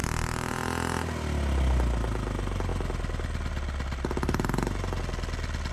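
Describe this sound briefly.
Small single-cylinder H73 model engine running on alcohol vapour with a fast, even firing beat. Its speed is changed by hand at the throttle, rising and falling a couple of times, which shows that it answers the throttle.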